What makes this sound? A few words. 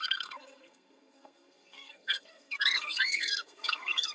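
animal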